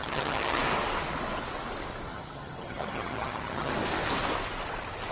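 Calm sea waves washing softly on a beach, faint, gently swelling and easing.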